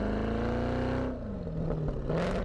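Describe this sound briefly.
Mercedes C63 AMG's 6.2-litre V8, with its secondary cats and resonator deleted, heard through a microphone at the exhaust, accelerating hard through the gears. The pitch climbs and falls away at each upshift, with a sharp crack at several of the shifts and a short steady cruise after the first few gears.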